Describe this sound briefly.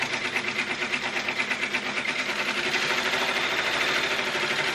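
Six-needle Brother Entrepreneur embroidery machine stitching a fill, a fast, even rattle of needle strokes.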